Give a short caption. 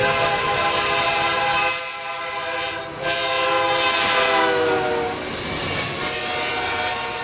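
Horn of the CN C44-9W diesel locomotive sounding a series of about six blasts for a grade crossing as the train approaches, over the low rumble of the engine and train. The horn's pitch drops on the last blasts as the locomotive passes close by.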